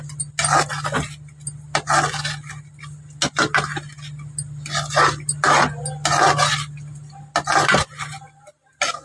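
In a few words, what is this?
spoon stirring pan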